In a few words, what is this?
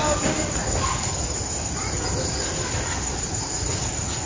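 insect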